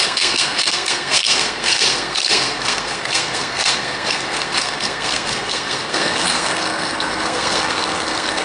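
Hand-held pepper grinder twisted over a pan of food: a quick run of dry crunching clicks, about four or five a second at first, that slows and stops about five seconds in. A faint steady hum follows.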